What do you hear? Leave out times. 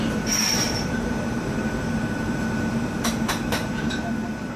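Commercial kitchen background noise.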